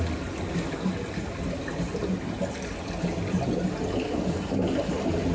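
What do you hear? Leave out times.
Pool water sloshing and trickling as a swimmer moves through an infinity pool, over a steady low rumble.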